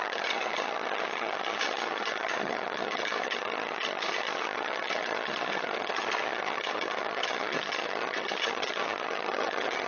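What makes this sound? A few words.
coffee roaster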